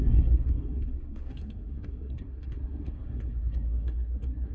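Steady low rumble of a car driving on the road, heard from inside the cabin, with faint scattered ticks over it. It eases a little after the first second and swells again near the end.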